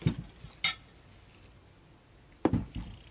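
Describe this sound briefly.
Scattered clinks and knocks of soap-making cups and utensils being handled and set down on a table.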